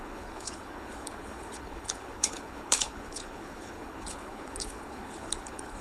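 Close-miked eating: chewing with irregular wet mouth clicks and smacks, a few sharper ones a little past the middle, over a steady low hiss.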